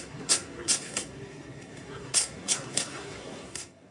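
Light metallic taps and clicks of tools on metal, about nine of them at uneven spacing.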